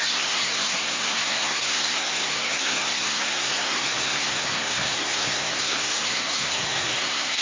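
Steady rain falling on wet stone steps and a puddled dirt path: an even hiss of drops, with a few louder close splatters near the start and again about seven and a half seconds in.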